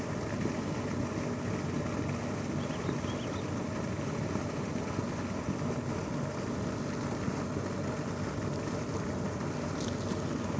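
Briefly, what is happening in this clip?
A steady motor drone with a faint hum running through it, unchanging in level.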